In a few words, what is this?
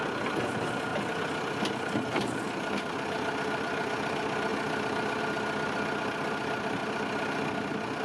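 wheel loader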